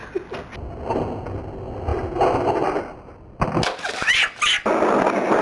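Skateboard wheels rolling on concrete, broken about four seconds in by a cluster of sharp clatters as the board and skater hit the ground in a fall.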